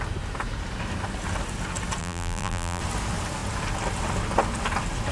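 Car driving slowly over a slushy, snow-covered lane, heard from inside the cabin: a steady low rumble of engine and road, with scattered crackles and ticks of the tyres through wet snow and ice and one sharper knock about four and a half seconds in.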